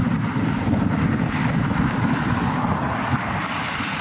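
Highway traffic passing, its road noise swelling and fading as vehicles go by, with wind rumbling on the microphone.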